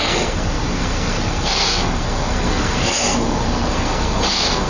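A woman breathing in and out in a steady rhythm, a short hissy breath about every second and a half, four in all, in time with seated spinal flexes: breathing in as the spine flexes forward, out as it flexes back.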